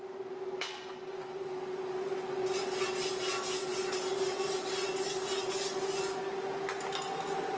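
Rapid rhythmic scraping on steel, about four strokes a second for some four seconds, over a steady hum, with a sharp knock about half a second in and two light clicks later.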